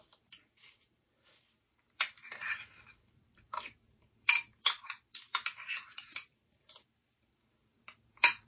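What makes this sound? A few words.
spoon and bowl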